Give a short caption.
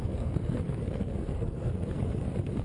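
Wind buffeting the microphone of a wing-mounted camera on a hang glider in flight: a steady low rumble of rushing air.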